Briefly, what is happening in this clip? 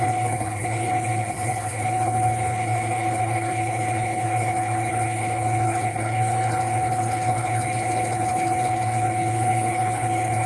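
Sapphire HD 5870 graphics card's squirrel-cage blower fan running, a steady whine over a low hum, its pitch creeping slowly higher. The noise comes from a loose fan bearing that jiggles from side to side.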